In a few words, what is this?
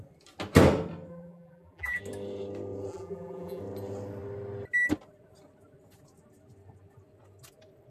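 microwave oven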